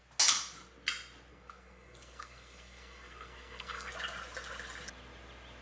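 Canned sparkling water poured into a glass, splashing steadily for a few seconds. Two short, sharp sounds come just before it, about half a second and half a second in, and are the loudest thing heard.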